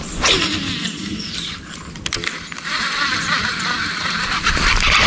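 A baitcasting rod swung with a quick swish just after a click, then another sharp click from the reel about halfway through, followed by the baitcasting reel being wound in with a steady fine rattle.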